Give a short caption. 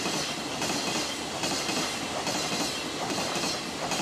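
Freight train of container wagons passing at speed, its wheels clattering over the rail joints in a steady, quick rhythm over a continuous rumble.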